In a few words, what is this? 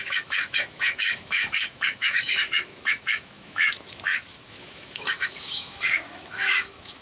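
duck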